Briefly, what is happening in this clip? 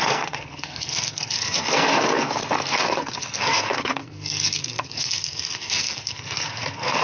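River stones clattering as they are tipped out of a plastic tub onto a bed of other stones, in a series of irregular rattling pours.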